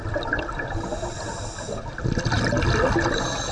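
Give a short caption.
Scuba regulator breathing underwater.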